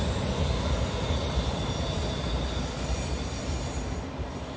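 A diesel freight train's rear locomotive and last cars rolling away: a steady rumble of engine and wheels on rail that slowly fades as the train recedes.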